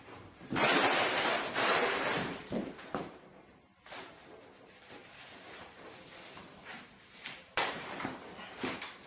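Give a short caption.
Rustling and crackling of packing wrap and foam being worked off a new carbon road bike's frame and handlebars by hand.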